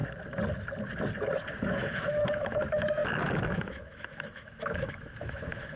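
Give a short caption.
Water rushing and splashing along the hull of an RS Aero sailing dinghy going fast through chop, surging and easing with the waves.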